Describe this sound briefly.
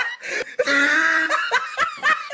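Loud laughter in rapid repeated bursts.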